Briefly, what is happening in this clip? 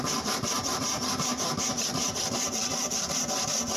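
Handsaw cutting through a wooden board with fast back-and-forth strokes.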